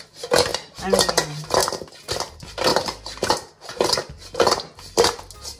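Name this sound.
cutlery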